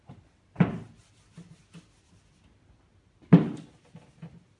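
Sponge eraser wiping marker off a whiteboard: scuffing rubbing strokes with small knocks, and two loud thumps against the board, about a second in and again about three and a half seconds in.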